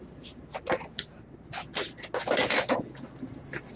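Handling noise: a scattering of short scrapes and rubs, with the loudest cluster about two and a half to three seconds in.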